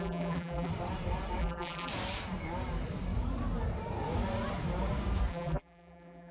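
Fairground ride running with a heavy low rumble under people's wavering voices and shouts, and a short burst of air hiss about one and a half seconds in. The sound cuts off abruptly about five and a half seconds in, giving way to quieter crowd noise.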